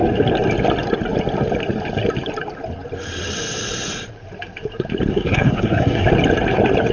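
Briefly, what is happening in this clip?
A scuba diver breathing through a regulator, recorded underwater.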